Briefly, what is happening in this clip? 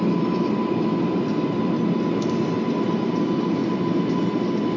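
R188 subway train running through a tunnel, heard from inside the car: a steady rumble of wheels on rail.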